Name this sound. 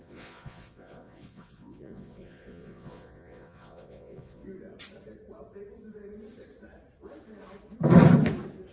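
tool handling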